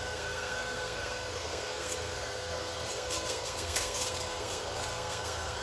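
Neato D7 robot vacuum running: a steady whine of even tones over a hiss, with a run of light clicks and taps between about two and five and a half seconds in.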